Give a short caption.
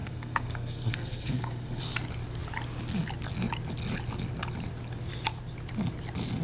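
English bulldog chewing and licking: many small wet clicks, with short low grunts now and then. A steady low hum runs underneath.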